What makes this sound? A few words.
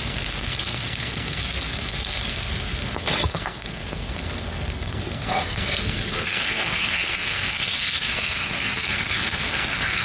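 frying steak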